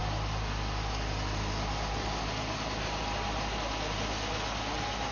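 A steady low mechanical hum, like an engine or machine running without a break, under a faint murmur of people.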